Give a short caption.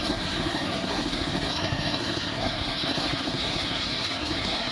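Homemade circular saw bench ripping timber boards lengthwise into rafters: a steady, loud whine of the toothed blade cutting through the wood over the running drive.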